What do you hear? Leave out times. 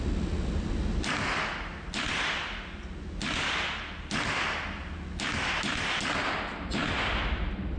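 Gunshots fired one after another.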